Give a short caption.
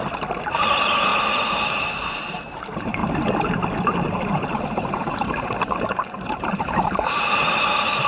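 Scuba diver breathing through a regulator underwater.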